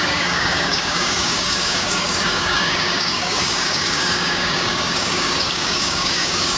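Automatic syringe filling machine running, a steady, even mechanical noise with a low hum underneath.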